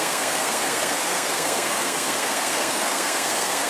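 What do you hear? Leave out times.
Rushing water of a rocky mountain stream, white water running over boulders.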